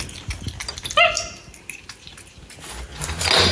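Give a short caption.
A pet monkey rummaging through plastic toys and a drawstring bag.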